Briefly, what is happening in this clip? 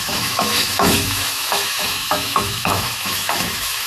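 Diced chicken frying in hot oil in a metal wok, sizzling steadily while a wooden spoon stirs it, knocking and scraping against the pan.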